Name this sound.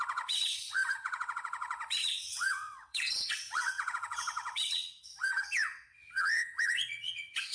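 white-rumped shama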